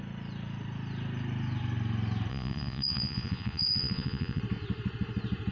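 Motor scooter engine coming closer and getting louder, then easing off to an even pulsing idle as it pulls up and stops. Two short, sharp, high squeaks sound about two and a half and about three and a half seconds in.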